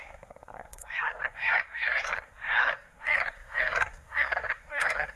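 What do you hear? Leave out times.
A frog calling.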